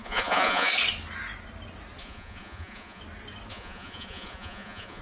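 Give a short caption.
Small brass miniature kitchen vessels clinking as they are handled and lifted out of a box of brass pieces.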